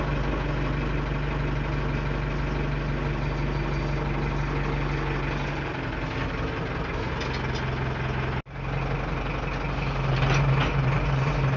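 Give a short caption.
Backhoe loader's diesel engine running, heard from inside the operator's cab, with a steady low drone.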